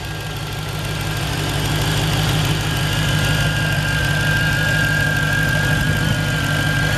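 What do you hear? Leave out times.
Supercharged 6.2-litre HEMI V8 of a 2016 Hellcat idling steadily, with a steady high whine over the low engine note.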